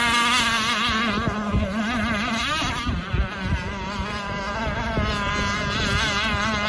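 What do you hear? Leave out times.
Enforcer Stingray RC hydroplane running at speed on open water, its motor a steady, wavering note.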